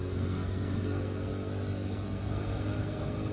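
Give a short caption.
Yamaha Ténéré 250's single-cylinder four-stroke engine running on the open road.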